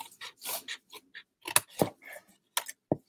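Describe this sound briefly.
Small scissors snipping short slits into scored cardstock: clusters of sharp snips and clicks.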